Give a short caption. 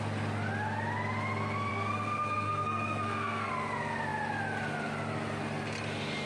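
Steady mechanical drone of a conveyor plant's machinery running.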